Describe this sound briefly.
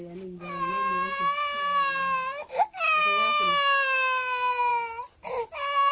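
A toddler crying hard.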